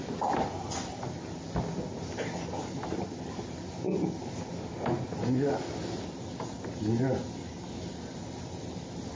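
A few short bursts of a person's voice, sounds without words, one falling sharply in pitch about four seconds in, mixed with light knocks and handling bumps over a steady hiss.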